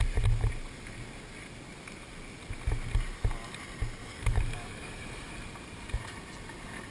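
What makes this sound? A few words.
wind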